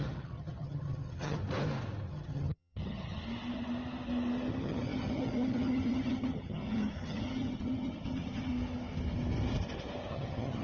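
A lifted Chevrolet pickup on tractor tyres revs hard in repeated bursts as it churns through mud. After a short break, a 4x4 SUV's engine is held at steady high revs while its wheels spin, clawing up a snowy, muddy rut. The revs dip briefly about midway.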